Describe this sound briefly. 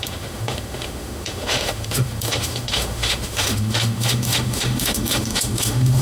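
Small metal parts clicking and clinking, with a couple of short scrapes, as a steel drive sprocket and its nut are handled and slid onto the output shaft of a Suzuki TS250 two-stroke engine case.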